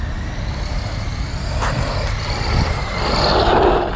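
Wltoys 12429 electric RC buggy with a 550-class motor driving on asphalt. The motor whine and tyre noise grow louder as it passes close, about three to four seconds in. There is a single short click about two seconds in.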